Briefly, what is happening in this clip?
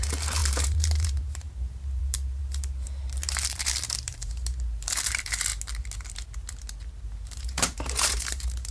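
Hands handling board-game components: crinkling the plastic shrink-wrap on a card deck and sliding and flapping a cardboard box insert, in irregular rustling and crackling bursts.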